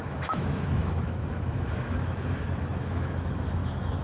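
Steady outdoor waterfront rumble of wind and distant city traffic. One short, sharp clack about half a second in is louder than everything else.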